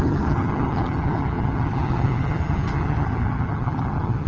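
Road traffic: a steady rumble of car engines and tyre noise, with a low steady hum.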